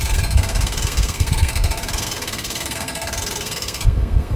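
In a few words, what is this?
lift winch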